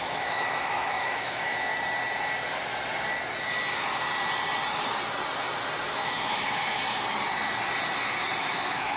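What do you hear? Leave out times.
Handheld hair dryer running steadily, blowing on a cellophane shrink-wrap bag to shrink it, with a steady high whine.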